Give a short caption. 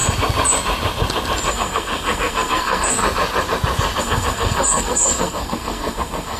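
Steam locomotive working toward the listener from a distance: a faint, steady, rapid beat of exhaust.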